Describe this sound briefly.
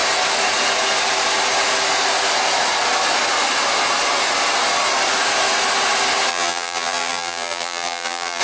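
Handheld hair dryer running continuously at one steady speed while blow-drying hair: an even rush of air with a steady hum beneath it.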